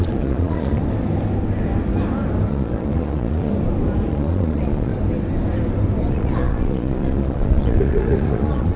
Grajski trg, Maribor, Slovenia - corners for one minute
one minute for this corner - grajski trg, hotel orel, entrance